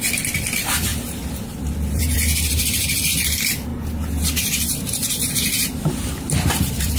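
Soft, irregular rubbing and scratching as fingers scrub a cat's teeth and gums, over a low steady hum.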